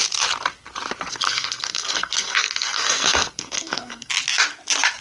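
Plastic toy packaging crinkling and tearing as it is pulled open by hand, in bursts of crackling with sharp snaps.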